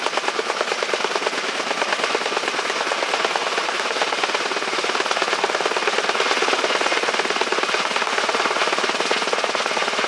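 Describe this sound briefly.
Kaman K-MAX intermeshing-rotor helicopter running, its rotor blades giving a fast, even, steady beat of blade slap.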